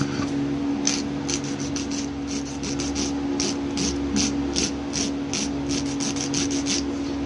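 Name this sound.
nail file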